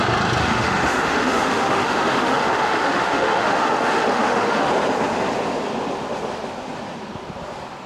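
Passenger train hauled by a ČSD class T478.1 diesel locomotive passing close by, its coaches' wheels running on the track. The sound holds steady for about five seconds, then fades as the train moves away.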